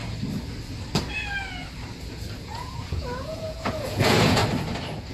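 Kitten mewing: a short, slightly falling meow about a second in, then a few faint wavering calls. About four seconds in, a sudden loud noise, brief and much louder than the calls.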